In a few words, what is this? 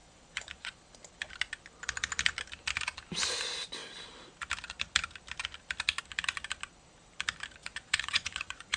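keyboard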